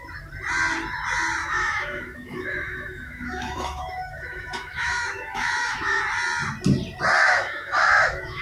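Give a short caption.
Crows cawing over and over, short harsh calls in quick runs.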